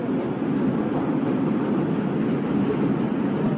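Waste yarn fibre recycling shredder and its dust-removal blower running: loud, steady machine noise with no clear rhythm.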